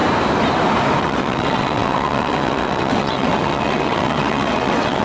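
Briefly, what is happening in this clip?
Distant V/Line VLocity diesel railcar set running uphill, heard as a steady low drone, with birds chirping faintly over it a few times.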